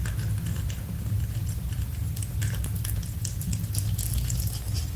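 A rabbit eating at a bowl of greens: its chewing comes as a quick, irregular run of faint, crisp clicks over a low steady hum.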